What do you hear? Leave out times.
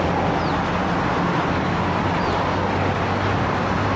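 Diesel-electric freight locomotives, a G class leading a B class, running steadily as they approach with a heavy train, the engines' low drone underneath the rumble.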